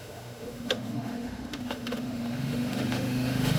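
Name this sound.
rooster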